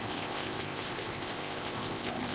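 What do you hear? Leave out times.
A pot of pork-and-vegetable pinakbet simmering on the stove, bubbling and sizzling with a rapid, uneven patter of small crackling pops.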